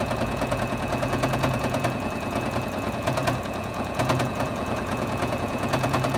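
Juki HZL-F600 domestic sewing machine running while free-motion quilting, with a rapid, even needle clatter and a motor hum that dips briefly a few times.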